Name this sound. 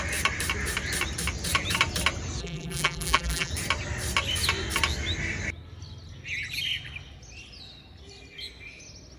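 knife cutting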